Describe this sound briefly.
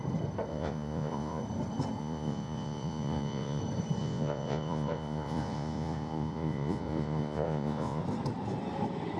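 A 56 m CAF Urbos low-floor tram passes close by. Its wheels rumble along the rails with scattered clacks over the track joints, and a thin steady high squeal sounds throughout.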